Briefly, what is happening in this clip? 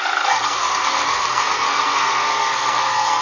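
WESCO 20V cordless jigsaw running steadily, its reciprocating blade cutting into a wooden board.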